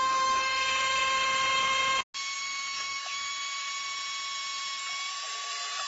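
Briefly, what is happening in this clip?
Router spindle on a homemade CNC machine running at high speed with a loud, steady whine while its bit mills pockets into a wooden board.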